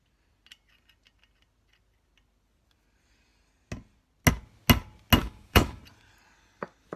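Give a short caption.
Hammer striking a pin punch to stake the factory stiff nuts on the BSA A70L Lightning's connecting-rod big-end bolts so they cannot work loose. Sharp metallic taps in small groups.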